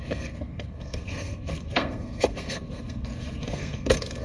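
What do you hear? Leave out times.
A plastic zip tie being threaded through holes in a golf cart's plastic fender and cinched around a corrugated wiring harness: scattered light scrapes and clicks of handling.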